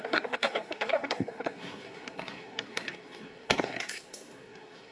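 Light clicking and rattling of small parts being handled during a motorcycle accessory installation, thickest in the first two seconds, with one sharper click a little before four seconds in.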